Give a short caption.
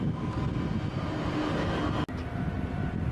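Kintetsu 22600/22000-series limited express EMU standing at the platform, its onboard equipment giving a steady hum and whir.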